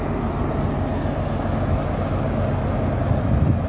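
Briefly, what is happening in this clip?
A steady low rumble.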